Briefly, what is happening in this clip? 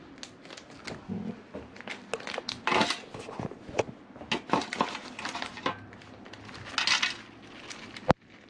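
Plastic packet crinkling and rustling in the hands as grated Parmesan is shaken out of it, with many small irregular clicks and rustles.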